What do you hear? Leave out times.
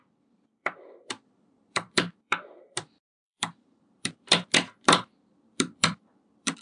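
Small neodymium magnet balls clicking as they snap onto one another one at a time.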